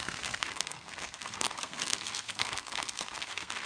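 Gift-wrapping paper crinkling and tearing as a collie pulls it off a present with its mouth.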